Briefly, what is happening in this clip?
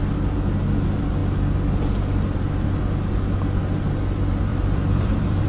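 Steady low electrical hum and background noise on the recording, with no other events.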